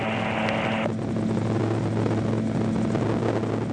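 AutoGyro MTO Sport gyroplane in level cruise flight: the pusher engine and propeller run with a steady drone, with wind and rotor noise, heard from the open cockpit. A hiss over the drone stops suddenly about a second in.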